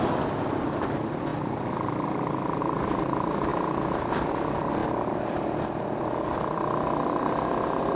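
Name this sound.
vehicle horn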